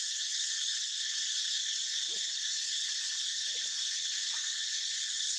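Steady high-pitched drone of an insect chorus, unbroken throughout, with a few faint short calls lower down.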